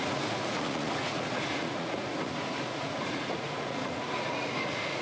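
Supreme V226 wake boat running steadily under way, its engine hum mixed with the rush of the churning wake water behind it.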